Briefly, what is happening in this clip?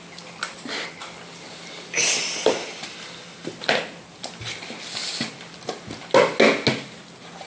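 A handful of light clicks and scrapes of a metal fork on a dinner plate, spread out with pauses between them, in a quiet room.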